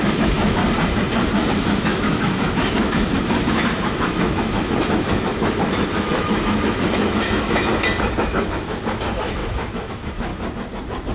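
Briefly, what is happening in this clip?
GWR Castle Class 4-6-0 steam locomotive 5029 Nunney Castle departing hard, its exhaust beating as it pulls away.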